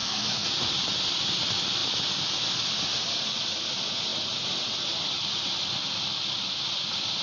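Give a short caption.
Grain threshing machine running steadily, with threshed grain pouring from its outlet.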